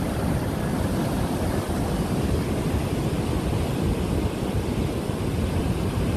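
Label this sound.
waterfall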